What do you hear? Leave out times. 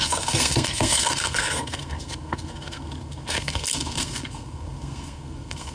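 A Blu-ray case's paper cover insert rustling and sliding as it is handled.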